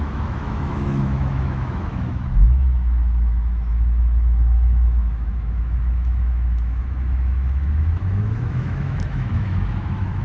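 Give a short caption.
A car driving, heard from inside the cabin.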